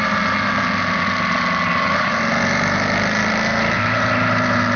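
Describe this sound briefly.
BMW R nineT's air-cooled boxer twin engine running steadily at road speed, its pitch sagging and picking up again a couple of times with the throttle, over a steady rush of wind and road noise.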